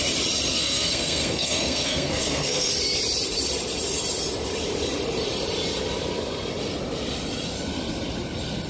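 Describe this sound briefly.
Freight train cars (boxcars, covered hoppers and tank cars of a manifest train) rolling past on steel rails, with continuous wheel-and-rail rumble and a high squeal from the wheels.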